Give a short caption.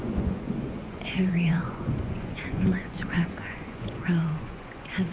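A low rumble.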